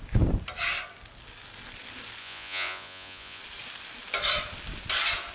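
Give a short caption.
Shredded hash browns, sausage and bacon sizzling on a gas flat-top griddle, with a metal spatula scraping across the steel as it turns and chops the hash browns, a handful of separate scrapes.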